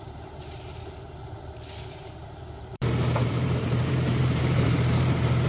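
John Deere combine harvester cutting maize, its engine running steadily. It is fairly faint at first, then about halfway through it switches abruptly to close by, much louder, with a strong low steady hum.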